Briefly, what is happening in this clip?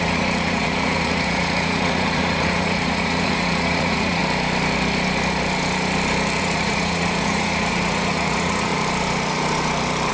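A train's diesel engine idling, a steady, unchanging drone.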